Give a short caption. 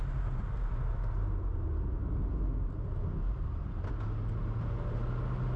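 1992 Toyota MR2's mid-mounted four-cylinder engine heard from inside the cabin while the car is driven at speed on a race track, its note shifting up and down with throttle and gears over road and tyre noise.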